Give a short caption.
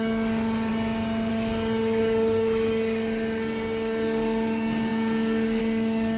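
Horizontal hydraulic paper baler running: a steady machine whine from its motor and hydraulic pump.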